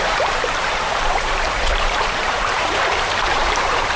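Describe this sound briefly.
The Current River flowing over a riffle: a steady rush of moving water, with a low rumble that comes and goes underneath.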